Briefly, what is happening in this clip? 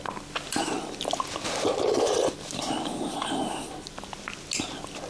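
A man chewing spoonfuls of okroshka, a cold soup of chopped potato, egg and sausage, with soft mouth sounds and a few sharp clicks.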